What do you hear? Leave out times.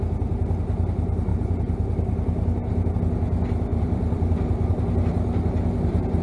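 Tractor and pull-type forage harvester chopping haylage: a steady low engine drone that grows slowly louder as the machine approaches.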